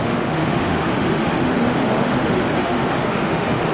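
Steady, dense roar of road traffic: heavy trucks and many motorcycles moving close by.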